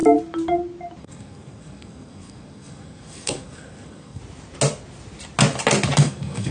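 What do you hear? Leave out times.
A crow flapping its wings in quick rustling bursts and giving short, rough gurgling begging calls, in three spells.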